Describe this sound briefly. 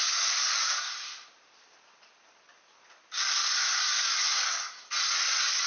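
Small electric motors and plastic gearing of a cheap toy RC car, wired straight to push buttons, running in short bursts as the buttons are pressed.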